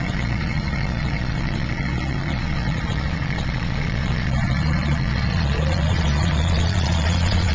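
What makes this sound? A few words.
tractor engine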